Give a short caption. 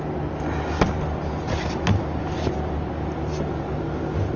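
Several sharp clicks and light knocks of hand work on metal parts close to the microphone.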